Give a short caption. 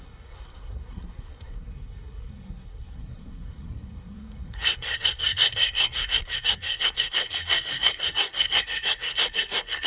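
Hand saw cutting through wood in quick, even strokes.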